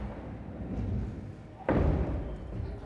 The facilities for young people in this park are pretty good. The skateboard hall has a complex maze of curving, sloping surfaces to woosh down and up. It's all in wood and the spaces underneath resonate loudly. Great fun at €2,00 per session.